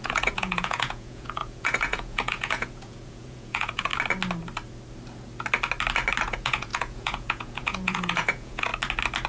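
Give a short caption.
Typing on a Wuque Ikki 68 Aurora mechanical keyboard with an aluminium plate, lubed and filmed JWK Quartz switches and SA-profile keycaps.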